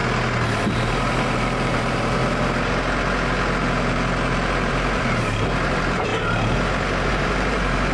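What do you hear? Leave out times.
Telehandler engine running steadily while the boom and pallet forks are worked.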